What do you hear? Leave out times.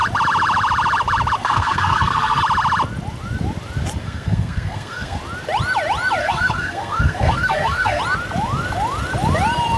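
Emergency escort siren sounding loud and close.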